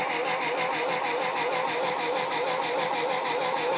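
Electric motor of a battery-powered automatic male masturbator running, its single motor driving the telescopic thrusting and rotation: a steady whine with a slightly wavering pitch and a fast, even rattle, reading about 65 dB on a sound level meter held beside it. The device is shaking hard as it runs.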